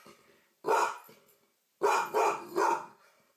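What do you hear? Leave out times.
Yellow Labrador retriever barking at its own reflection, taking it for another dog: three quick barks, a single bark, three more quick barks.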